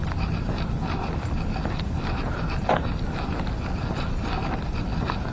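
Footsteps walking on an asphalt path over a steady low rumble, with one sharp click about three seconds in.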